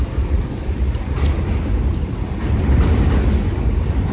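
Steady low rumble of an R160 subway train at an elevated station platform, with a few faint high whines.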